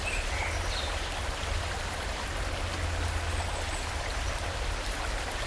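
Steady outdoor background noise: an even rushing hiss over a low rumble, with a few faint high chirps about half a second to half a second in.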